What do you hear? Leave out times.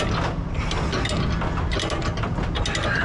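A ratchet tie-down being cranked to tighten a load: a run of rapid pawl clicks with each stroke of the handle, repeated stroke after stroke, over a steady low rumble.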